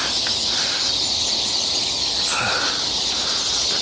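A large flock of siskins twittering overhead, a steady high chorus of calls. One brief louder noise about two and a half seconds in.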